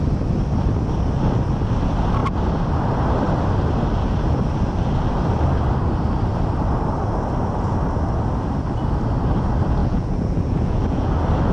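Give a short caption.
Wind rushing over a handheld camera's microphone in flight under a tandem paraglider: a steady, heavy rumble.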